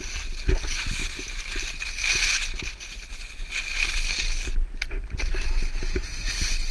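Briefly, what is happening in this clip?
Skis sliding and scraping over snow, the noise rising and falling with the turns, with wind rumbling on the pole-mounted GoPro's microphone.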